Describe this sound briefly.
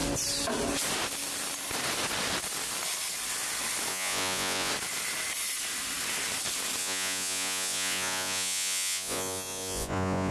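Fiber laser tube cutter cutting a square metal tube: the assist gas jet from the cutting nozzle gives a loud, steady hiss. A couple of brief falling whistles sound over it.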